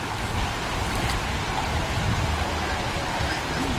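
Floodwater running across a flooded street in a steady rushing wash, with a low uneven rumble underneath.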